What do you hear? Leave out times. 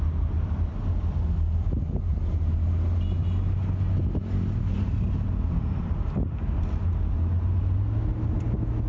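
Steady low rumble of a car's engine and road noise, heard from inside the cabin while riding in traffic.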